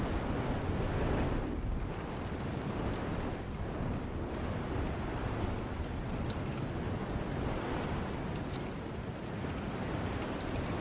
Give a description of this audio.
Le vent fort fait grincer la haie d'arbuste, des rafales sur l'herbe du jardin. The strong wind creaks the shrub hedge, bursts on the grass of the garden. April 2019. /Zoom h5 internal xy mic